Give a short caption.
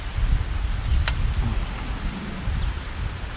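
Wind buffeting the microphone outdoors, a low uneven rumble.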